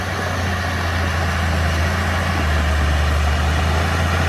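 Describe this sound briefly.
Komatsu D31P bulldozer's diesel engine running steadily, a continuous low drone.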